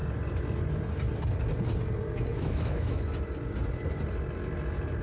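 Small electric ride-on train running along its track, heard from inside its cab: a steady low rumble from the wheels and running gear, with a few faint clicks.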